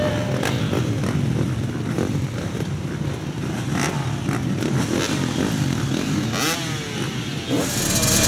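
A field of motocross bikes idling and blipping their throttles at the starting gate, many engines at once, with a sharper rev about six and a half seconds in.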